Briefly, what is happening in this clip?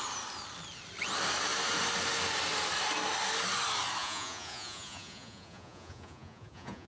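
Corded electric drill boring bolt holes through a wheel chock into the wooden trailer deck. A first run.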